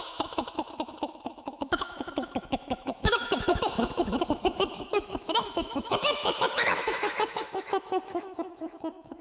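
A man imitating a flock of chickens with his voice: rapid, busy clucking and cackling, growing louder and denser about three seconds in.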